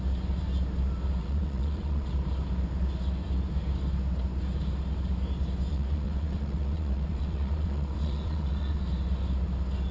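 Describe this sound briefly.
Off-road 4x4's engine idling, a steady low rumble picked up close to the engine.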